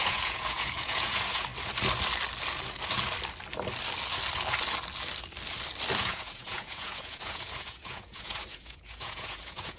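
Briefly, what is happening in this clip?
Bare hands kneading sliced pork, onion and seasoning together in a stainless steel bowl, a busy wet mixing noise.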